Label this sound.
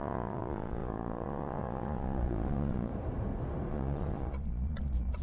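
car engine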